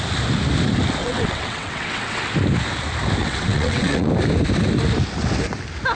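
Wind buffeting the microphone over the rush of seawater along a moving boat, growing louder in the second half.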